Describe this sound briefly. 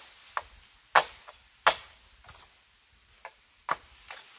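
Machete blows chopping into bamboo.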